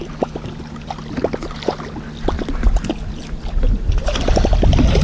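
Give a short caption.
Lake water lapping and splashing against the side of a fishing boat, with scattered light clicks.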